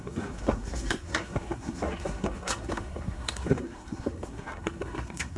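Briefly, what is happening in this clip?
A person chewing a mouthful of instant cup noodles close to the microphone: a run of irregular wet mouth clicks and smacks.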